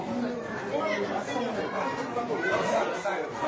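Several people talking at once: overlapping conversation in a crowded room.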